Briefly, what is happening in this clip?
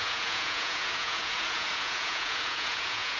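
H0-scale model trains running over the layout's track, making a steady hiss. The first is a freight train of car-carrier wagons.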